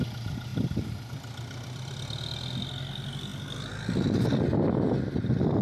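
Tractor's diesel engine running steadily as it drags a sand-grooming harrow across the beach. About three and a half seconds in, loud gusty wind noise on the microphone comes in and covers it.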